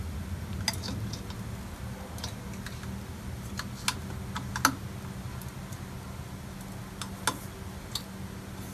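Scattered sharp plastic clicks and snaps as a 1971 VW Beetle's horn button is pried out of the steering wheel hub with a small tool, over a steady low hum.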